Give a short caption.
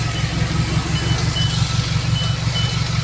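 Motor vehicle engine running steadily, heard from inside the cab while it drives.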